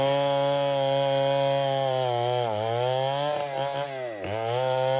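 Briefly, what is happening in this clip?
Stihl 070 two-stroke chainsaw at high revs, rip-cutting a merbau hardwood beam lengthwise into planks, its pitch wavering under load.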